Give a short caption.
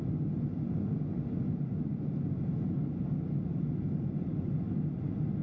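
Aircraft cabin noise in flight.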